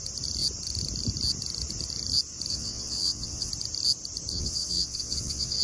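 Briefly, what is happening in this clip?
Large brown cicada (Graptopsaltria nigrofuscata) singing.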